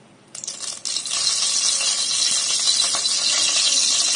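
Hot ghee and freshly poured oil sizzling in a pressure cooker, a steady high hiss that starts about a second in after a few light clinks.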